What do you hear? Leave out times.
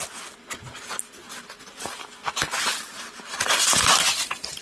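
Paper pages of a comic book being turned by hand: soft rustling and small taps.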